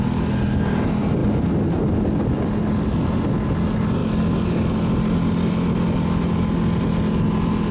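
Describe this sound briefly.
Off-road buggy engine running steadily on a dirt track, heard from on board, with a constant drone and no revving.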